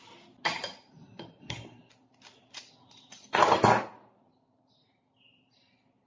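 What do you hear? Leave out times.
Metal parts of a stainless-steel espresso brewer clinking and knocking as it is taken apart by hand: the clamp, brew chamber, filter basket and shower screen.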